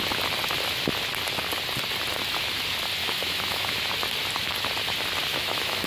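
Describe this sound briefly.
Steady rain, with scattered sharp drop taps, during a thunderstorm.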